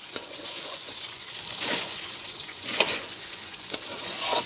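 Rice-flour fara dumplings sizzling in oil with mustard-seed tadka in a kadhai, the cooking water fully dried off, while a metal spatula stirs them, scraping the pan about four times.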